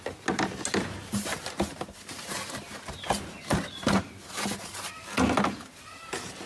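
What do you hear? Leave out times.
Irregular knocks, clicks and rattles as hands and a wrench work loose plastic air intake ducting and the air filter housing in a car's engine bay.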